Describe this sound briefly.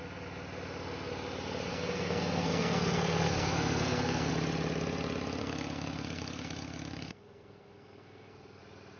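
A run of vehicle pass-bys at about 25 mph, each swelling and fading.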